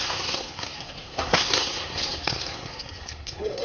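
Nested wire shopping carts rattling and clanking as one is pulled out of the row, with a sharp knock about one and a half seconds in.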